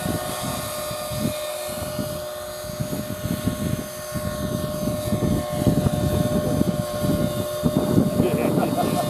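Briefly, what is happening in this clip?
A 450-size electric radio-controlled model helicopter, a scale AS350 Squirrel, in flight, its motor and rotor giving a steady high whine.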